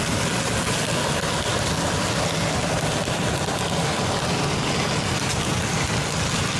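HO-scale model freight cars rolling past on plastic-roadbed sectional track, with a steady low rumble and many small irregular clicks as the wheels cross the rail joints.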